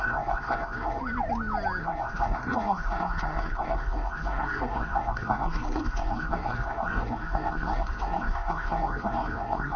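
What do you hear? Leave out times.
Ambulance siren on a fast yelp.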